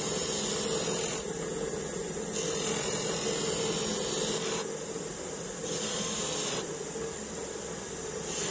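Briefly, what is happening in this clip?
A bench grinder motor hums steadily while the curved steel blade of a forged sculpture adze is pressed against its emery wheel.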